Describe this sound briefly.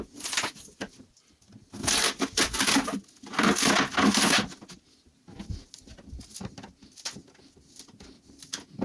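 Screwdriver prying a thin metal sheet off a refrigerator panel where it is stuck down with foam: irregular bursts of scraping, crinkling metal and foam tearing away, with short pauses between efforts.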